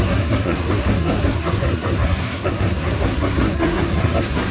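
TRUMPF TruPunch 5000 CNC turret punch press punching sheet metal in rapid, evenly spaced strokes, a steady rattle of hits over a low machine hum.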